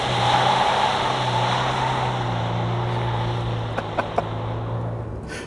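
Ford Ranger's 3.0-litre V6 turbo-diesel pulling hard, heard from inside the cabin, with the rear wheels spinning in two-wheel drive: a steady engine drone under a wash of tyre and road noise. It eases off near the end.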